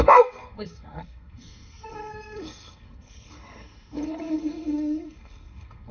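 Boxer dog vocalising to beg for tea: one short, sharp, very loud sound just after the start, then two drawn-out pitched calls. The first call is brief, about two seconds in; the second lasts about a second, from about four seconds in.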